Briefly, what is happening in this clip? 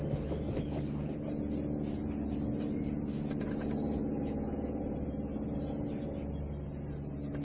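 Male koala bellowing.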